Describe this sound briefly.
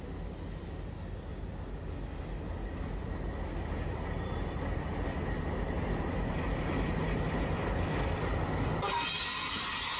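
Indian Railways WDM-class diesel locomotive approaching slowly with a steady low engine rumble.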